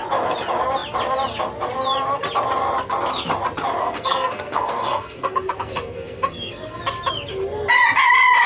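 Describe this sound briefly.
Roosters crowing, with three loud crows.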